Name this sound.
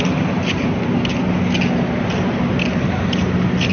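footsteps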